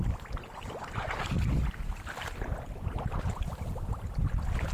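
Shallow, muddy rice-paddy water splashing and sloshing irregularly as someone moves through it.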